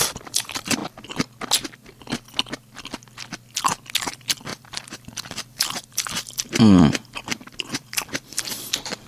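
A man chewing kimchi close to the microphone: wet crunching and mouth smacks in quick, irregular clicks. About six and a half seconds in comes a short hummed 'mm' that falls in pitch.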